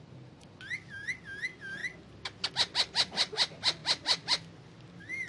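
Indian ringneck parakeet calling: a few wavering whistled notes, then a fast run of short sharp calls at about six a second, lasting about two seconds, then one rising whistle near the end.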